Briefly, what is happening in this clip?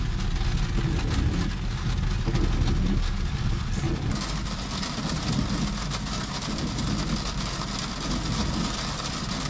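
Heavy rain beating on a car's roof and windscreen, heard from inside the moving car over the low rumble of the engine and tyres on the wet road.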